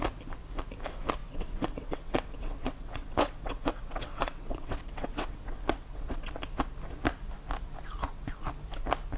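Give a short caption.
Close-miked biting and chewing of a purple round dessert: a steady run of quick, crisp crunches.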